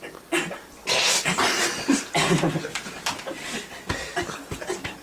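Teenage boys' stifled, breathy laughter in short bursts of breath, with a few soft clicks near the middle.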